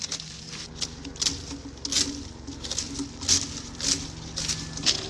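Dry palm frond leaflets being torn and stripped off the stem by hand: a run of short rasping rips and snaps, about two or three a second, over a steady low hum.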